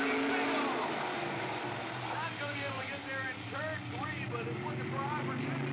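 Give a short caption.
A field of modified race cars' engines racing around an oval track. The sound swells and fades as the pack comes past and goes round the turns.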